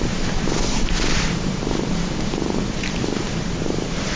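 Kitten purring steadily while being stroked, the purr pulsing evenly with each breath, with a brief rustle of hands on fabric about a second in.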